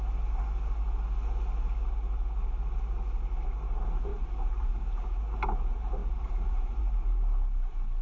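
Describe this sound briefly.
Small fishing boat under way at sea: a steady low drone with water rushing past the hull and wind on the microphone.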